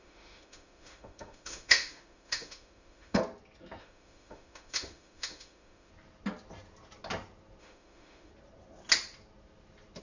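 Scissors snipping the fins off a horse mackerel (scad): irregular sharp clicks of the blades closing, about one a second, the loudest about two seconds in and again near nine seconds.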